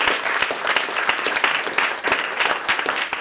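Audience applauding: many people clapping together in a steady, dense round.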